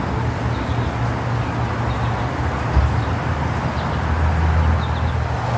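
Outdoor garden ambience: a steady low hum with a few faint, brief bird chirps.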